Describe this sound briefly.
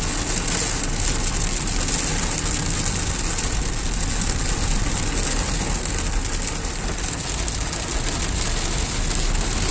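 Steady rumble of a car's engine and tyres on a wet road, heard from inside the moving car, with a hiss of rain and road spray.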